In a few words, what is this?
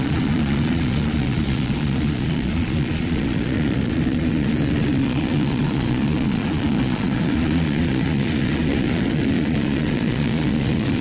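train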